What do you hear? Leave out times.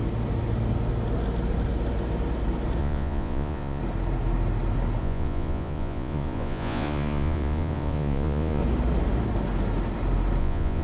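A car driving, heard from inside the cabin: a low engine drone over tyre and road noise.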